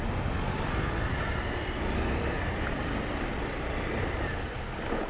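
Steady wind rush and road noise on the microphone of a moving motorcycle, heaviest in the low rumble.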